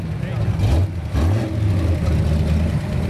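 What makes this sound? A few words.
car engine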